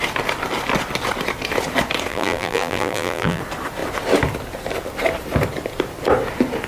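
Handling noise from an RC car tyre and its foam insert being pushed and worked with the fingers: irregular crinkling, rubbing and light taps, with one sharper tap about six seconds in.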